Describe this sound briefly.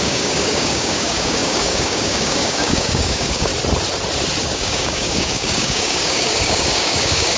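Steady rushing of a tall waterfall, about 75 m high, pouring down into its plunge pool.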